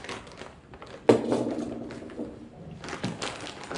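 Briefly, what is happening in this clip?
White plastic mailing bag crinkling and rustling in irregular crackles as it is cut and pulled open and a stack of seed packets is drawn out.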